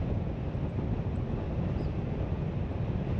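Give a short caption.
Steady low road rumble of a car being driven: tyre and engine noise.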